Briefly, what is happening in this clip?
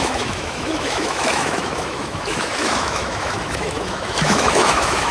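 Cold lake water lapping and trickling at the shore, a steady rush of splashing water.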